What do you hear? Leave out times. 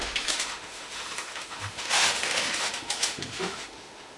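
Baking paper crinkling and rustling in irregular bursts as it is peeled off a sponge cake while the cake is rolled up by hand.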